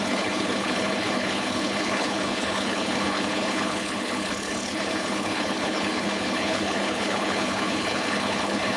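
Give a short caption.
Mini metal lathe running steadily while turning a metal workpiece: an even motor-and-gear whine over a hum.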